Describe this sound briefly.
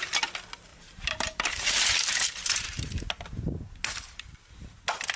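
Hand axe chopping thin dry branches into kindling on a wooden chopping block.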